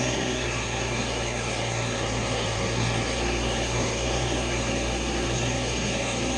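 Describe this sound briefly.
Gas-powered Eskimo ice auger drilling through lake ice.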